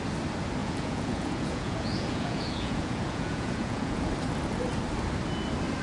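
Steady low rumbling background noise, with two faint high chirps from a small bird a little over one and a half seconds in.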